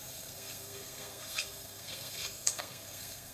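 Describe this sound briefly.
Metal spatula stirring and scraping onions and spices in an iron kadhai, with several sharp clinks of the spatula against the pan.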